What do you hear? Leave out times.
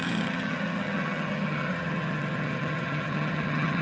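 Race motorcycle engine heard onboard at full track speed.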